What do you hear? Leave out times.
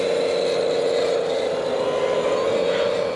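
RC scale model excavator (Damitz RH 6.6) running, a steady mechanical whine made of several tones that rise and fall together as the machine is worked.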